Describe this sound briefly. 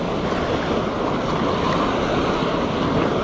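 Sea surf breaking among shoreline rocks, a steady wash of waves.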